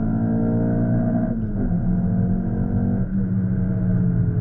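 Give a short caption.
Peugeot 306's 1.8 XU7JP4 four-cylinder engine on individual throttle bodies, heard from inside the cabin at full track pace.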